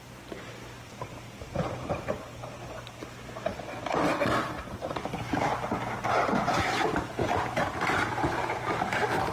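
Cardboard trading-card blaster box being opened by gloved hands: one sharp snap of the box flap a little under four and a half seconds in, then rustling and small clicks as the card packs are pulled out and handled.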